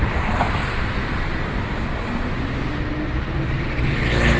Civic Blvd., Taipei City - Traffic Sound
Traffic Sound
Binaural recordings
Sony PCM D100+ Soundman OKM II
2 May 2014, 11:54